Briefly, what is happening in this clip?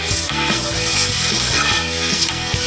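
A pepper sauce of brandy, milk, butter and mustard bubbling and sizzling in a cast-iron skillet while it is stirred with a metal ladle, with a few light clicks of the ladle against the pan.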